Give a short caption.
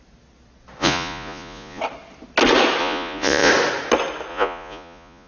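Chess pieces set down sharply on a wooden board, a series of knocks with ringing tails.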